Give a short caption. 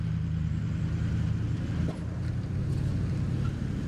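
Four-wheel drives driving slowly over loose river stones and gravel: engines running at low revs with tyres crunching on the stones.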